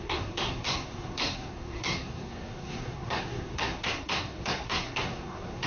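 Chalk writing on a blackboard: about a dozen short, sharp taps and scrapes of the chalk stick, a few spaced strokes at first, then a quicker run of strokes from about three seconds in.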